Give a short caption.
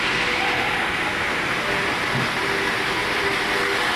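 Circular knitting sinker machine running: a steady mechanical whir and clatter with a faint hum.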